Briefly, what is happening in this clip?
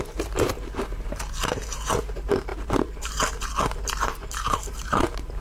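Crushed ice packed into balls being bitten and chewed, a steady run of sharp crunches one after another.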